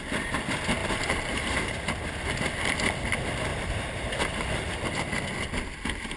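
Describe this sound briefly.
Water rushing and splashing along the hull of a 470 sailing dinghy moving fast under sail, with wind buffeting the microphone. There are a few sharper splashes.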